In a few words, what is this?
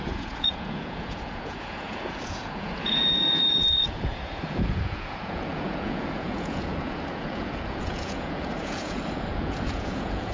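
pinpointer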